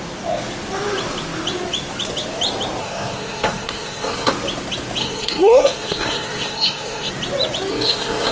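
Newly hatched bantam chicks peeping inside an incubator: short, high peeps that come sparsely at first and then faster and louder through the second half. A few sharp clicks sound a little past the middle.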